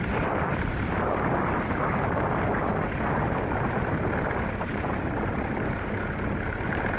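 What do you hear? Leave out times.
BushCaddy R80's MWfly B25L 150 hp engine and propeller running at low power under a steady rush of wind through the landing.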